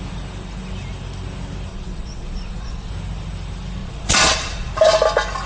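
A single shot from a Beeman Dual spring-piston air rifle: one sharp crack a little over four seconds in. About 0.7 s later comes a metallic ring with a short rattle as the pellet strikes a metal target on the target board.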